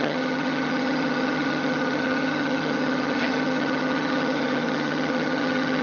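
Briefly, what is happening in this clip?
A steady machine drone at one unchanging pitch.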